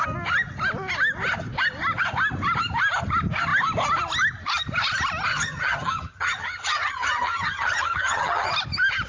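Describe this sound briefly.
Several dogs barking and yelping without a break, their high barks overlapping in a dense chorus as they hold a cornered tegu lizard at bay.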